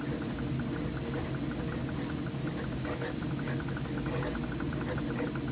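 Fountain pen stub nib scratching faintly across notebook paper while words are written, a quick run of small scratches over a steady low hum.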